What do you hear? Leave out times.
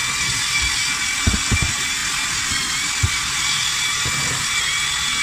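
Cordless drill spinning a round scrubbing brush on wet, foamed car carpet: a steady motor whine over the rubbing of the bristles on the carpet.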